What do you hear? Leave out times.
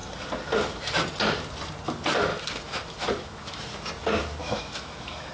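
Chrome muffler of a Honda Goldwing GL1100 being worked onto its exhaust pipe by hand: metal scraping and rubbing.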